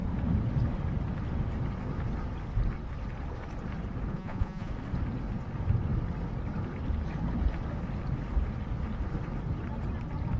below the frame of lighthouse iron doors